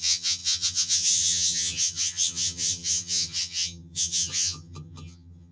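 Budgerigar squawking harshly in quick, even pulses, then stopping suddenly near the end; a few faint clicks follow.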